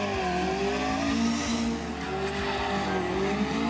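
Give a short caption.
Engine of an open-cockpit Seven-style sports race car revving hard. Its pitch climbs and falls several times.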